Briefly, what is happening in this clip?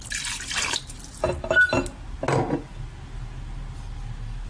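Water poured from a glass jar into a pan of simmering curry: a hiss and a splash, with the glass clinking a few times against the pan.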